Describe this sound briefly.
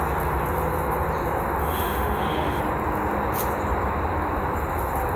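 Steady low outdoor rumble.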